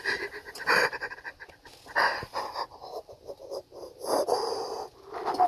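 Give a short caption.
A person breathing heavily and wheezing in short, irregular breaths.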